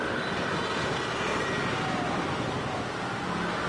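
Steady vehicle noise.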